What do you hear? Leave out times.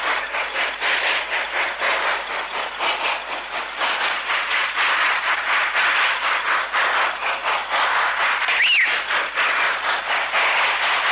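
Steam locomotive working a heavy freight train up a grade, its exhaust beating in a fast, even rhythm that grows louder as it approaches.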